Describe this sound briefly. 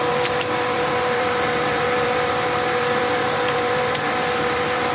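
165 TR air-cooled chiller with twin screw compressors running: a steady, even machine noise with a steady whine over it.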